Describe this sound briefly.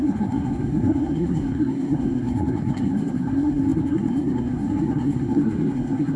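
A boat's engine running steadily.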